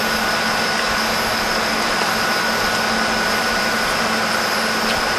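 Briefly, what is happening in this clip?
Hugos portable mini air conditioner running with a steady mechanical hum and a higher whine.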